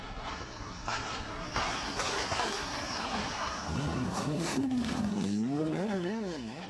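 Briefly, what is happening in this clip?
Rally cars driven flat out on a gravel and tarmac special stage, one after another. Their engines rev up and drop back again and again through gear changes as each car passes.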